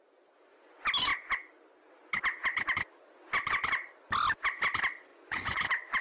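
Recorded lure call of a mandar (rail): loud bursts of rapid, harsh repeated notes, a burst about every second, over a faint hiss.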